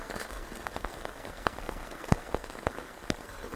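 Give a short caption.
Heavy rain falling steadily: an even hiss with many sharp single drops striking a camping tarp and tent fly.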